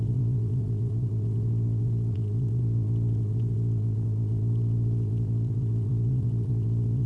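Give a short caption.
A steady low hum with many overtones, unchanging in pitch and level throughout.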